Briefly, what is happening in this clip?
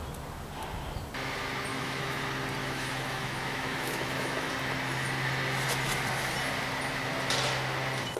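A motor vehicle's engine.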